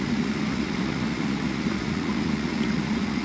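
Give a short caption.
Steady low rumble of a jet airliner's engines and airframe heard from inside the passenger cabin as the plane taxis, even in level with no rise.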